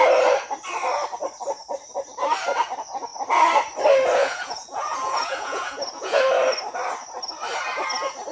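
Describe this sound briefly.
Chickens clucking.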